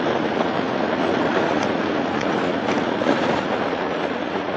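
Steady wind and road noise of a motorcycle riding at speed, heard from a camera mounted behind its windshield: an even, rough rush with no clear engine note above it.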